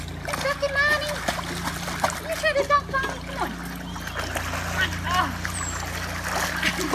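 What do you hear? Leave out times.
Pool water splashing and sloshing as a dog paddles and a person moves about in the water, over a steady low hum.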